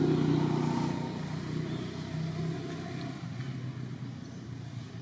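A motor vehicle's engine hum, loudest at first, then fading steadily as it moves away.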